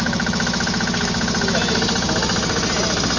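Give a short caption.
Small engine of a portable power unit running steadily at a fast, even beat.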